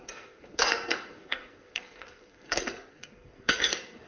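A handful of sharp clinks and knocks of kitchen utensils and bowls being handled on a counter, spaced irregularly, the loudest one near the end.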